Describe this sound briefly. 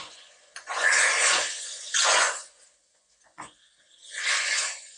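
Slotted metal spatula scraping and stirring thick onion-tomato masala in an aluminium pressure cooker. It comes in four bursts of strokes.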